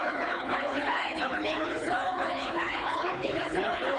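Several reporters' voices overlapping, calling out questions at once so that no single voice comes through clearly.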